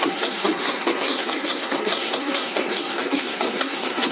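Noodles frying in a wok over a commercial wok burner as the wok, on a mechanical arm, tosses them: a steady, dense sizzle with a continual run of small clicks and rattles.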